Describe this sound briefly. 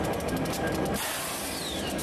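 Union Pacific diesel freight locomotives passing close under power.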